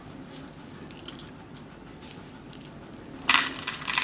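A handful of small plastic and pearl beads being handled: a few faint clicks as they shift in the palm, then, about three and a half seconds in, a short clatter as they are tipped out of the hand.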